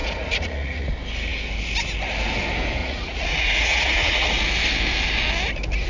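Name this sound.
vulture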